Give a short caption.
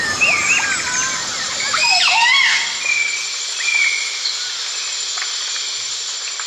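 Nature ambience.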